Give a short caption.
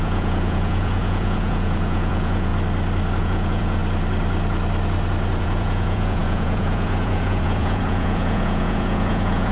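1993 Volvo semi tractor's diesel engine idling steadily with a deep, even hum.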